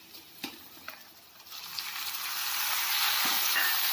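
A spatula scrapes and taps a few times in a kadhai of frying onions. About two seconds in, chopped tomatoes go into the hot oil and a loud, steady sizzle starts and builds.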